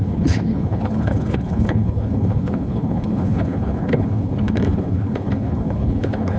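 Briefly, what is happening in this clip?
A steady low mechanical hum with a few faint clicks and taps.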